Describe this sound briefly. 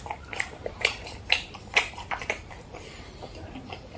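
Close-miked mouth sounds of eating black bean noodles.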